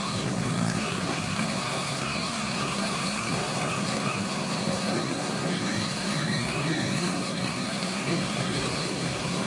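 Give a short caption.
Ching Yee CY80 power tiller's 5-horsepower engine running under load as its eight rotary tilling blades churn soil.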